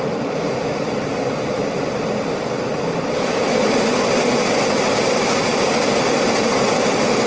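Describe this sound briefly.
Tesla Model S air conditioning running at full power.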